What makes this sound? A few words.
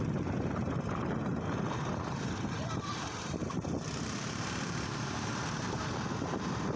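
motorcycle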